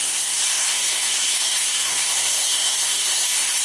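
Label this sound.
hair clippers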